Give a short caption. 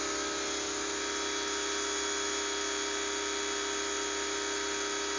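Pressure washer running steadily with a constant hum while water sprays from the wand onto the deck boards.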